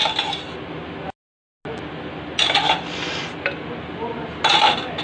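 A metal spoon clinking and scraping against a ceramic bowl while liquid is spooned over food in a clay pot, in three short bursts: at the start, midway and near the end. There is a steady low hum underneath and a brief gap of total silence about a second in.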